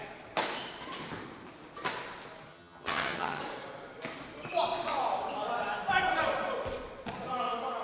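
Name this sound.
badminton racket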